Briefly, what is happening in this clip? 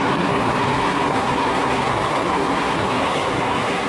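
Water of a small river rushing steadily at an old water wheel, a continuous noisy rush that slowly grows fainter.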